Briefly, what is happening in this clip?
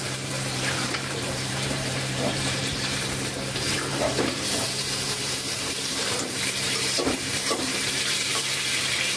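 Marinated chicken sizzling and frying in spice paste in a metal kadai, with a metal spatula stirring and scraping against the pan in scattered clicks. A steady low hum runs underneath.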